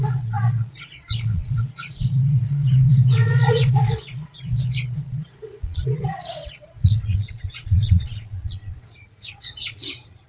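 Chukar partridge and other birds giving short chirping calls, over a low hum that stops and starts and dies away near the end.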